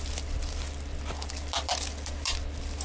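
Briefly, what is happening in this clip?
Plastic bubble wrap and air-column packing crinkling and rustling as a camera lens is wrapped.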